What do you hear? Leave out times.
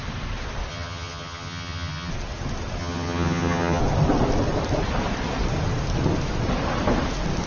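Wind buffeting the microphone: a loud, continuous low rumble that swells in gusts.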